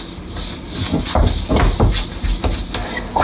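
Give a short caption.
Wooden spoon stirring wet biscuit dough in a mixing bowl: soft scraping and squelching, with a few sharp knocks of the spoon against the side of the bowl.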